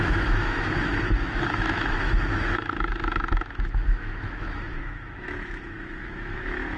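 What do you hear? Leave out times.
Motocross bike engine at racing speed, revving up and down through the gears with brief drops in throttle, under heavy wind noise on the camera microphone.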